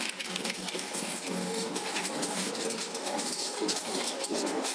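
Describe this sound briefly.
Shredding machine running, a dense, rapid clatter and crackle of material being broken up, with no let-up.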